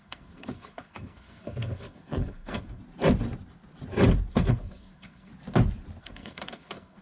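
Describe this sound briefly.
Handheld rotary tool grinding out the steering hole in a boat's dash panel.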